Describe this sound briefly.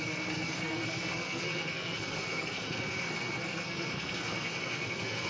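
Lada rally car's engine running hard on an ice track, its pitch rising and falling with the throttle and gear changes over a steady hiss of tyres on ice and snow.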